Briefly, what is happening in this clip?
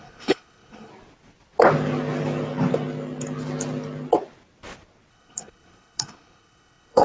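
Scattered clicks of a computer mouse and keyboard, about nine in all, as text is selected, copied and pasted.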